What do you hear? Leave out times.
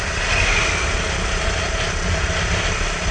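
Motorcycle riding along a road, its engine running steadily under heavy wind rumble on the camera microphone.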